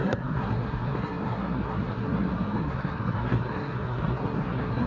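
MTR Island Line M-train running through a tunnel, heard from inside the car: a steady, loud rumble of wheels and running gear on the track. A click comes a fraction of a second in, as a steady whine heard just before it stops.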